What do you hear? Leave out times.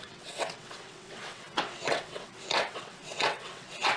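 A Yakut knife slicing shavings from a green birch cup handle.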